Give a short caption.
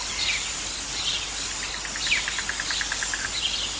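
A nature soundscape of animal calls.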